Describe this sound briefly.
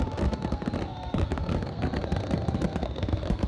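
Large fireworks display: a dense, unbroken barrage of bangs and crackles from many shells bursting at once.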